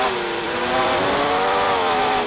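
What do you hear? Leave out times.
Brushless motors of a 250-size FPV race drone (Emax 1806 on 3S, spinning 5x3 props), close to the onboard camera: a high motor whine over a rush of air.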